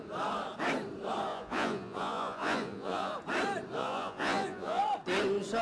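A large crowd of men chanting zikir together in loud rhythmic unison, about two chanted beats a second, the many voices rising and falling together.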